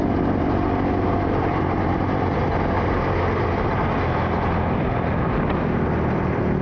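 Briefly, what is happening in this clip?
Trail motorcycle engine running under way, its pitch rising and falling with the throttle.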